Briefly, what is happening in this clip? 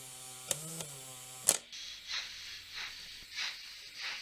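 Fleischmann N-scale model railway turntable turning with a locomotive on its bridge. Its drive hums steadily.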